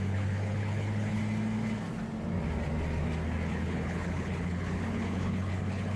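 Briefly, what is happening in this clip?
MAN Dakar race truck's turbo diesel engine heard from inside the cab at speed, a steady loud drone at about 2,100 rpm.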